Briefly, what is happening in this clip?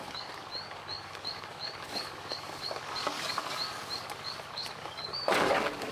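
Footsteps through dry brush and undergrowth on a slope.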